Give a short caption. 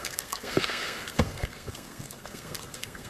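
Water splashing and trickling at the side of a small boat as a hooked wild carp is fought near the surface, with scattered light knocks.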